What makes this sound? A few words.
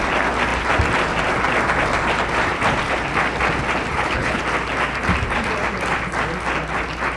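applause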